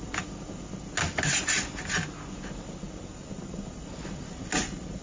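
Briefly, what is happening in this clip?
Small glass spice jar handled on a ceramic plate.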